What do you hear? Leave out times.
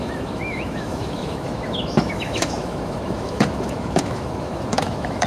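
Small birds chirping over a steady outdoor background noise.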